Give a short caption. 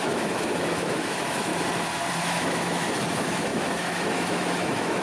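Krone BiG X 530 forage harvester chopping maize, its engine and chopping drum running steadily under load, together with the tractor and trailer running alongside.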